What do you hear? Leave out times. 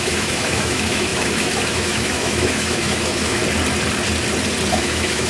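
Water from the tap pouring into a fiberglass bathtub as it fills: a steady, even rush of running water.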